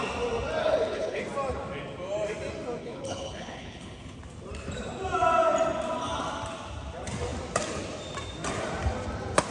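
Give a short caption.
Badminton rackets striking a shuttlecock in a rally.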